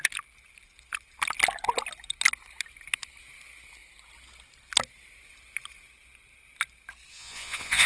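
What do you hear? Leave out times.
Small surf waves sloshing and splashing against a GoPro in its waterproof housing at the waterline, with scattered sharp splashes.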